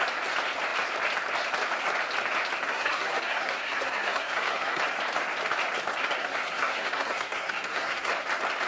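A roomful of players and staff clapping together, a dense and steady round of applause.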